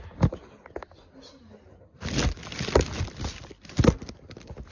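Handling noise from a phone filming up close: sharp knocks in the first second, then about a second and a half of rough rustling and rubbing with more knocks, as hands grab and move it.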